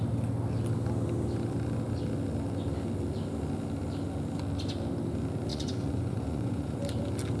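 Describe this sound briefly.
Steady low mechanical hum running throughout.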